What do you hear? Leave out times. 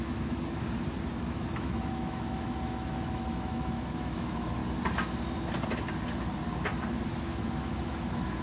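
JCB 3DX backhoe loader's diesel engine running steadily as the backhoe digs.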